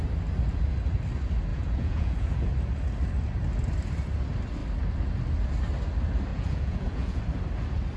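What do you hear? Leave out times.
Norfolk Southern freight train rolling past, a steady low rumble.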